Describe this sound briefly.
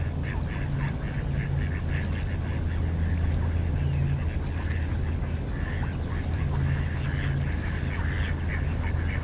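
A flock of ducks, mostly mallards, calling: repeated quacks throughout.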